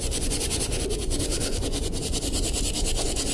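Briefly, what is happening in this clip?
A 2B graphite pencil scratching faintly on paper as it shades in quick, even back-and-forth strokes.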